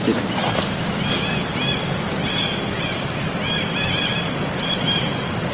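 Short, high-pitched chirping calls repeating again and again over a steady outdoor background.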